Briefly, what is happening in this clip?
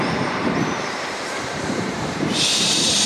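A woman hushing into a microphone: two long, loud "shhh" sounds.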